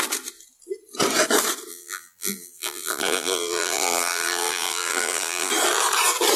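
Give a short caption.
Thread rubbing and scraping over an inflated latex water balloon as it is wound round by hand, with a few sharp clicks of handling.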